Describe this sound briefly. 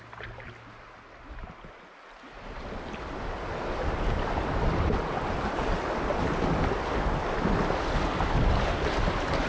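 Fast-flowing river water rushing around a canoe, with wind buffeting the microphone.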